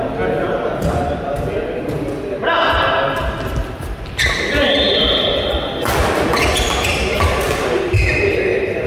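Badminton racket strikes on a shuttlecock, a few sharp cracks with the loudest a little after five and a half seconds in, among players' voices talking and calling.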